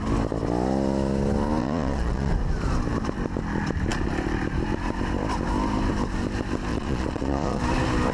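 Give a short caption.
Sherco 290 two-stroke single-cylinder trials motorcycle engine being ridden, revving up and down over and over.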